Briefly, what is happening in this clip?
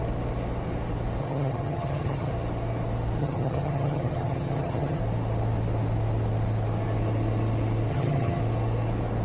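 Vehicle engine and road drone heard from inside the cab while cruising at highway speed.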